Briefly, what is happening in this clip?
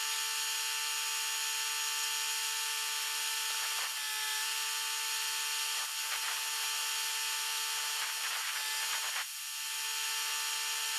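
Handheld power tool running steadily with a high whine and hiss.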